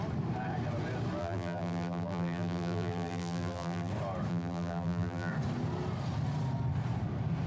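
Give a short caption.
Several demolition derby street stock car engines running and revving at once, rising and falling in pitch, with occasional bangs of cars colliding.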